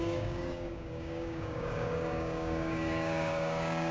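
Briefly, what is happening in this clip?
Sport-bike engine revving during a wheelie.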